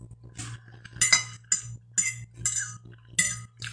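Metal fork clinking and scraping against a glass plate in a quick series of short strokes, most of them in the second half.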